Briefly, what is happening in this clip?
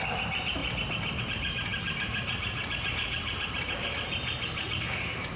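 Steady clock ticking from the clock tower show's sound track, over a low hum.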